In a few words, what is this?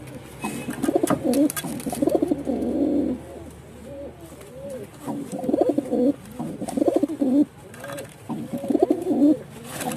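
pigeon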